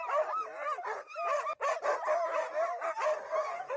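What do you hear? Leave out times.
Several harnessed sled dogs yelping, barking and whining over one another in a continuous chorus, excited to start pulling.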